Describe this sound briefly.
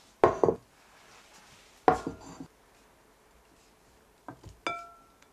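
Thick sauce simmering in a stainless steel pot as a wooden spoon stirs it.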